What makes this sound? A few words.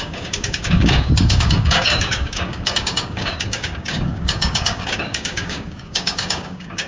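come-along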